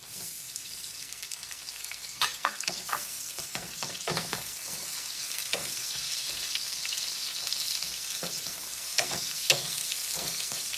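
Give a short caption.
Sliced red onion and garlic sizzling in hot oil in a nonstick frying pan, stirred with a wooden spatula that knocks and scrapes against the pan now and then.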